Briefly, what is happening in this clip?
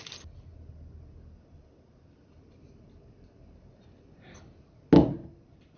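Cardboard product box being handled.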